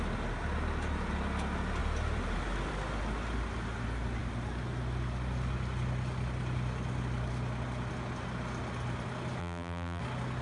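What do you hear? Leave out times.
Heavy-duty tow truck's diesel engine running while it maneuvers.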